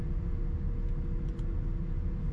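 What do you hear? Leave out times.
Steady cabin noise inside a Boeing 787-9 airliner: a low, even rumble of the engines and airflow with a couple of steady hums and a few faint ticks, as the jet rolls on the ground before takeoff.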